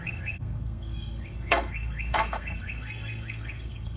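Two sharp wooden knocks, a little over one and a half seconds in and again under a second later, as cut pine baluster pieces are set down on the deck framing. A songbird sings a fast trill of short rising notes, about five a second, at the start and again through the middle.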